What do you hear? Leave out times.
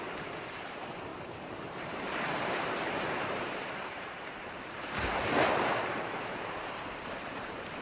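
Sea waves breaking and washing up a sandy beach.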